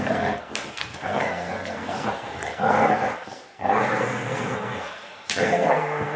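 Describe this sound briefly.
Siberian husky and puppy play-fighting: long stretches of play-growling and grumbling, broken by a few short pauses.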